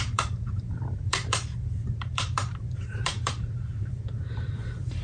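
Four double clicks, about a second apart, from the push buttons on a galaxy star projector, each pair a button pressed and released as its modes are switched.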